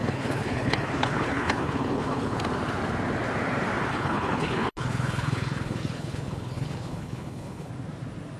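Steady outdoor rumble with an engine-like low drone and a few light clicks in the first three seconds; it drops out for an instant about five seconds in, then comes back and slowly fades.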